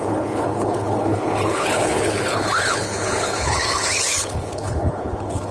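RC rock crawler's electric motor and geared drivetrain whining and grinding as the truck climbs over rocks and dirt, with a couple of short rising squeals around the middle. The driving noise drops away about three-quarters of the way through.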